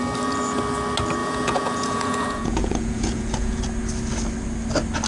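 Small clicks and taps of a screwdriver and gloved hands working at a wall-mounted line-voltage thermostat, over a steady hum. The hum changes abruptly about halfway through.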